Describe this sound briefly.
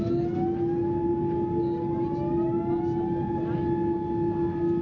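Boeing 787-9 GEnx turbofan engine heard from inside the cabin, spooling up.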